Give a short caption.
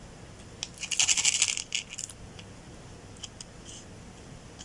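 Multi-placer diamond-painting pen scraping through a tray of plastic drills to pick them up, in three short scratchy bursts.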